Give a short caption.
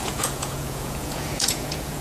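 Small steel parts clinking as a washer and nut are handled and fitted onto a bolt on a steel bracket.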